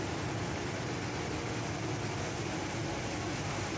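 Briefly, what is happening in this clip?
Steady rushing roar of the Rain Vortex, a large indoor waterfall, falling through the glass dome.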